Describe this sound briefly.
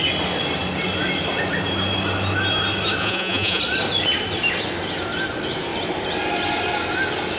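Steady urban traffic noise.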